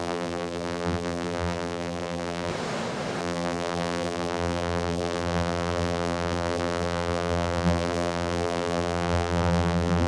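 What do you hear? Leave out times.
Storm surf from Hurricane Delta breaking along a jetty, a steady rushing roar of waves.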